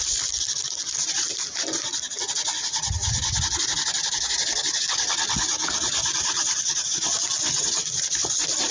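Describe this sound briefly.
Colored pencil shading on paper: a faint, continuous scratchy rubbing as the pencil is worked back and forth.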